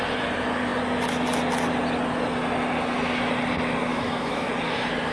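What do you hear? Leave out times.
Steam locomotive hauling a train of carriages, heard from afar as a steady rumble.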